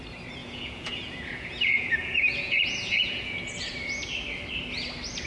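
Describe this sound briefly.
Birds chirping and twittering: a continuous run of quick chirps that rise and fall in pitch.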